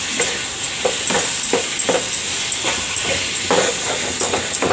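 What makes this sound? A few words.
stirring spoon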